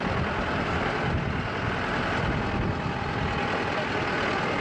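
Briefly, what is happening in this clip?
Open safari canter on the move: its engine runs steadily under loud road and wind noise.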